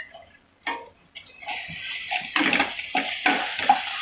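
Chopped onions and green chilli–garlic paste frying in oil in a kadhai. A sizzle starts about one and a half seconds in, and a metal slotted spoon stirs and scrapes the pan in several quick strokes.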